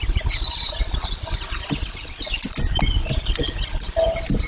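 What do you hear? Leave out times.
Golden eaglet tearing at bird prey on its nest: faint scattered sharp clicks and rustles over a low rumble.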